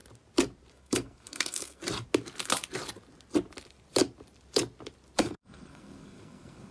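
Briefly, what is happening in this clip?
Fluffy white slime being squeezed and kneaded by hands in a plastic tub, giving an irregular run of sharp, sticky crackles and pops.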